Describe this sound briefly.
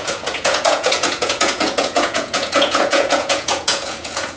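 Wire whisk beating a thick beeswax-and-oil cream in a stainless steel mixing bowl: rapid clicking and scraping of the wires against the bowl.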